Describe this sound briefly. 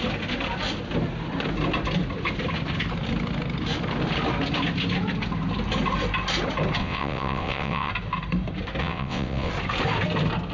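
Reverse vending machine taking in plastic deposit bottles: a steady motor hum under repeated clatter and knocks as the bottles go in.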